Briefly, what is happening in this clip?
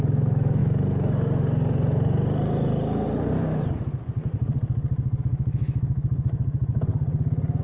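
ATV engine running hard on a rough trail, heard close from the handlebars.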